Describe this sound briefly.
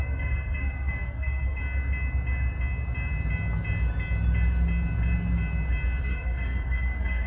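Approaching diesel freight locomotive.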